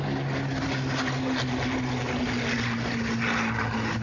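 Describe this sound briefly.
A formation of propeller-driven piston-engined aircraft approaching low over the airfield.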